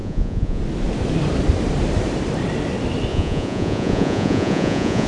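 Ocean surf breaking on a sandy beach: a steady hiss of waves washing in, which swells about a second in, with some wind on the microphone.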